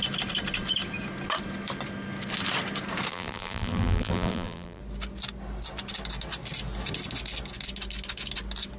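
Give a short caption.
Metal pieces clinking and rattling in quick, irregular clicks over a steady low hum.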